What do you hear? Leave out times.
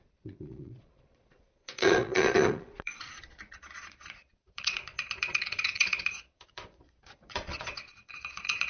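Metal clanking and scraping as a split steel pipe sleeve is pressed to size over a scrap of axle shaft in a hand arbor press.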